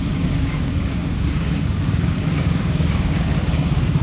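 Diesel engine of heavy road-building machinery running steadily as a low drone, a little louder from about three seconds in.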